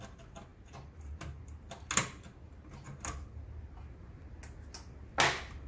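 Sparse small clicks and taps of hands and a small tool swapping a RAM chip on an Amstrad CPC 664's circuit board, with a louder click about one and a half seconds in and another near the end.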